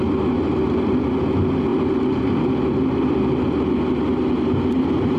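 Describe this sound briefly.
LiuGong single-drum vibratory road roller's diesel engine running at a steady, even drone while the machine compacts a layer of crushed stone.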